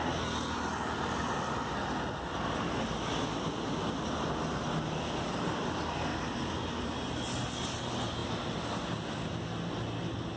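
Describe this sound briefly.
Steady road traffic noise from a busy highway, with vehicles running past.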